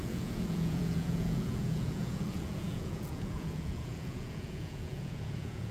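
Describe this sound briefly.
Street traffic: motor vehicles running and passing, a steady low hum that swells louder several times as vehicles go by.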